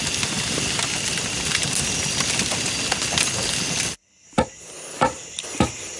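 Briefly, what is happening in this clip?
Leaf-and-branch fire burning with a steady hiss and occasional small crackles.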